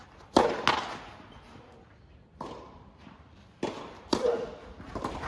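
Tennis racket hitting the ball on a serve: sharp pops with a brief ring from the strings, the loudest about half a second in and again near the middle, amid a few other ball knocks and bounces.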